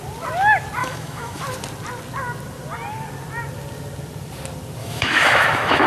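Hunting hounds yelping and baying in short rising-and-falling cries, a few in the first half. About five seconds in, a sudden loud rush of noise with two sharp cracks takes over and is the loudest sound.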